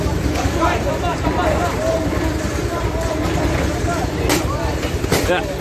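Steady low rumble of an idling vehicle engine under people talking, with a sharp knock about four seconds in.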